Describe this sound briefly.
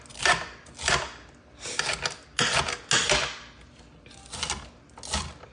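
Chef's knife chopping a green bell pepper on a hard glass cutting board: about a dozen sharp, uneven knife strikes.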